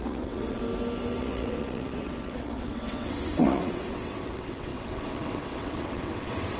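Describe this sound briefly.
A 1950s SIP Hydroptic No. 6 jig borer running, its face-milling cutter turning free above the work: a steady machine hum.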